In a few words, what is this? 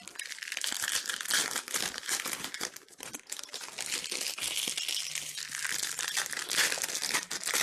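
plastic wrapper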